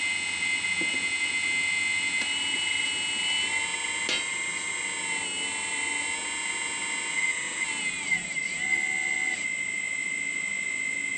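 Kabolite 970 RC hydraulic excavator's pump running with a steady high whine, wavering and dipping in pitch near the end as the boom and bucket move under load. A single sharp click about four seconds in.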